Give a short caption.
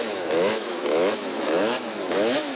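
Several race motorcycle engines revving together, their pitch rising and falling again and again as the throttles are blipped.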